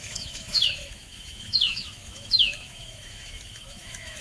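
A bird calling: short, sharp chirps that fall in pitch, three of them about a second apart, over a faint steady high whine.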